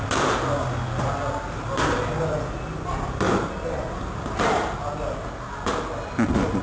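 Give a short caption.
Muay Thai kicks and knee strikes landing on strike pads held by an instructor.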